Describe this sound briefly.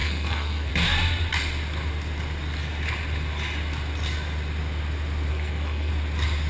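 Volleyball being struck during a rally.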